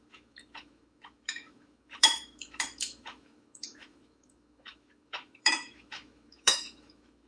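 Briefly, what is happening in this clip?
A metal spoon clinking and scraping against a glass rice bowl and plates as food is scooped up. The clinks are sharp and come at irregular intervals.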